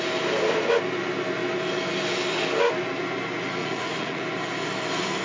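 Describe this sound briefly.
Wood lathe running with a steady hum while a hand-held turning tool cuts the spinning maple blank in a continuous scraping shave.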